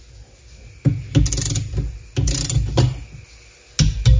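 Ratcheting torque wrench tightening a bolt into an aluminium engine case, in about four short strokes of rapid pawl clicks with pauses between them.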